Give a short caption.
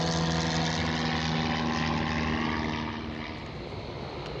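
Boeing 787 Dreamliner's twin turbofan engines at taxi power as the jet rolls past close by: a steady jet whine that swells and slides down in pitch as it passes.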